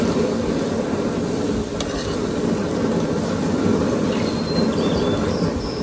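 Chopped garlic frying in a pot of hot vegetable oil: a steady, dense sizzle and bubbling as a wire skimmer stirs it, with one light click about two seconds in.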